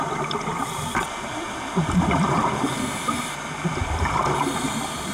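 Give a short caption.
Scuba diver breathing through a regulator underwater.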